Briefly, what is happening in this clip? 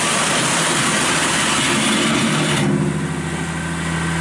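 Kubota BX23 subcompact tractor's three-cylinder diesel engine running as the tractor drives.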